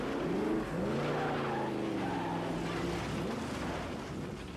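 Monster truck engine revving hard as it drives up onto a car, its pitch rising and falling over a rough noise, fading away in the last couple of seconds.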